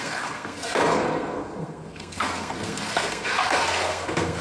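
Water pouring and splashing into a flooded basement: a continuous rushing gush with several sharper, louder splashes.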